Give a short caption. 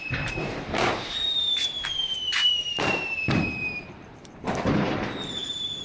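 Diwali fireworks going off: sharp firecracker bangs at irregular intervals.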